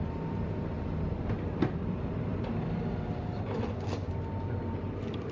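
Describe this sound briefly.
Steady low background hum with scattered clicks and knocks.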